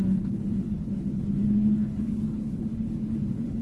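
Low, steady rumble inside the cabin of a Boeing 777-300ER on the ground after pushback, with a faint steady hum from its engines running.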